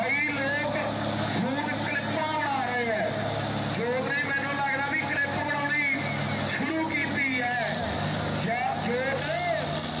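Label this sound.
tractor engine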